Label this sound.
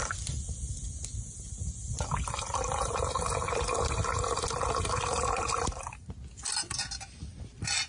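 pouring liquid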